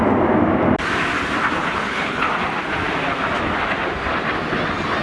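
Jet aircraft flying overhead: a steady rushing engine noise that changes abruptly about half a second in to a brighter, higher rush.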